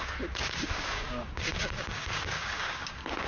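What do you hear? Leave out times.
Scattered gunshots from other shooters on the range.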